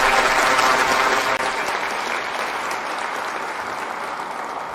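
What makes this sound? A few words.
applause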